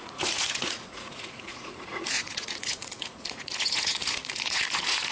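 Foil trading-card pack wrapper crinkling in the hands: a short burst about half a second in, then continuous crackling from about two seconds on.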